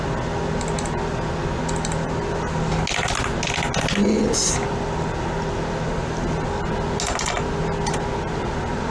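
Computer keyboard being typed on in short bursts: a quick run of keystrokes about two and a half to three and a half seconds in, then a few more keystrokes near the end, over a low steady hum.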